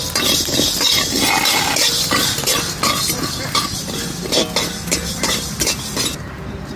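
Metal spatula scraping and clinking in a metal wok, stirring coriander seeds as they dry-roast, a few irregular strokes a second. The stirring stops near the end.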